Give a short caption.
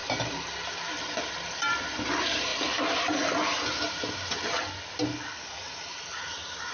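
Chicken, peas and potatoes frying in masala in a metal pot, with a steady sizzle. A steel spatula stirs the mixture.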